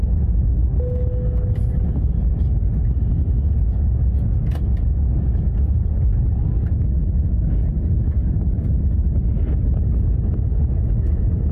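Passenger jet cabin noise: a loud, deep, steady rumble of the engines and airflow.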